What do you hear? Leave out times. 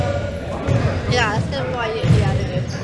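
Basketballs bouncing on a gym floor in repeated low thuds, with voices in the background.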